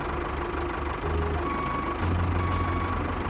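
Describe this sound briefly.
A small engine running steadily.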